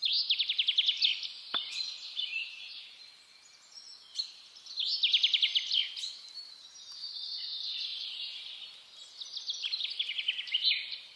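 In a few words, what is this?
bird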